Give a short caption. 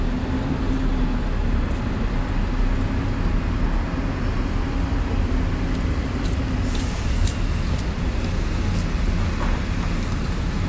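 Urban road traffic around a bus station: a steady low rumble of bus and car engines.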